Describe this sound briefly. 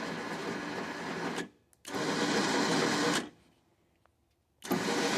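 Harbor Freight electric winch reeling in its line under load as it drags a log.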